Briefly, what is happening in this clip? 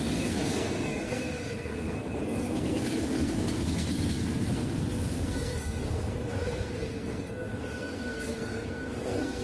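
Union Pacific freight train of autorack cars rolling past: a continuous rumble and clatter of steel wheels on the rails, with a thin steady high-pitched tone running through it.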